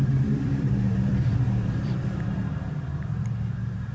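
A low, steady hum with a rumble under it, loudest for a moment at the very start.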